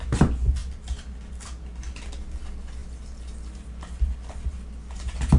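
Glossy Topps baseball trading cards being slid apart and flipped by hand, one at a time: faint swishes and clicks of card stock. Louder strokes come about half a second in and again near the end.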